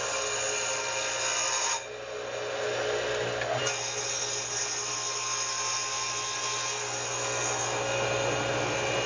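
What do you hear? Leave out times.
Small benchtop table saw running steadily while wood blocks are pushed through the blade in two cuts.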